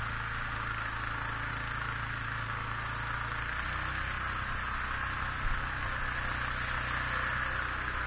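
Yamaha Grizzly 450 ATV's single-cylinder engine running steadily as the quad wades through a shallow creek, with water splashing from its wheels.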